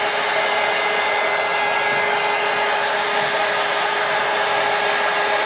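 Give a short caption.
Handheld electric heat gun running steadily: a constant rush of blown air with a steady whine over it, as it is swept across wet epoxy resin to push the white pigment into lacy wave foam.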